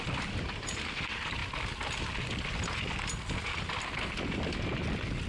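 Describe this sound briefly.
Action-camera sound of a GT Force mountain bike descending a rocky dirt trail: wind buffeting the microphone, with tyres rolling over dirt and gravel and the bike rattling and clicking over bumps.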